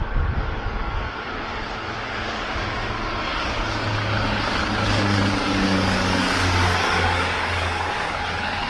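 Twin-engine turboprop search-and-rescue aircraft passing low overhead on its landing approach: a steady propeller drone grows louder, peaks about two-thirds of the way through, and a higher whine falls in pitch as it goes past.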